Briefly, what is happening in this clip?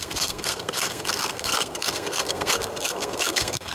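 After a faint start, a knife shaving thin curls off a stick of wood in quick, rapid scraping strokes, making fine shavings as tinder to light a fire.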